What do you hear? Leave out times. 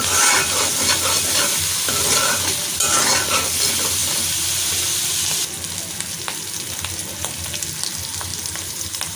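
Spice paste frying in hot oil in a karahi, sizzling steadily while a metal spatula stirs and scrapes the pan.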